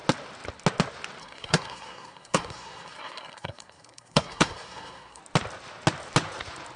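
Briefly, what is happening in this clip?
Fireworks shells bursting overhead.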